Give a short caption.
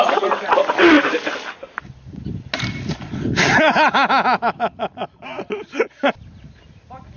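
Young people shouting and laughing.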